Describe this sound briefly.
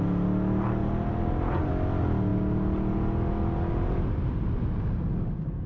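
2020 Dodge Charger Scat Pack's 392 HEMI V8 under full throttle, heard through an open window from inside the car.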